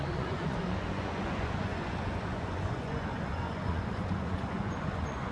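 Steady low rumble of traffic or engine noise, with faint indistinct voices in the first second.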